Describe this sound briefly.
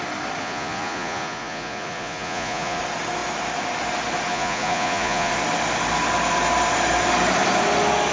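A London Midland Class 172 diesel multiple unit running past close by. Its engine and drive make a few held tones that shift in pitch as it goes.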